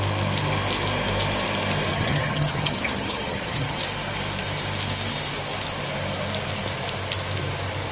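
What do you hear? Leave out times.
Rain falling steadily, an even hiss with many small drop ticks.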